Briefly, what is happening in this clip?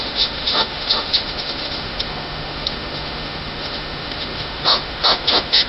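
European hedgehogs crunching dry kitten-food kibble: irregular sharp crunches and clicks over a steady hiss.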